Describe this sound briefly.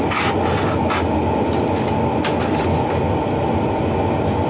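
Steady low room hum, with a few faint, short sounds of paper being handled.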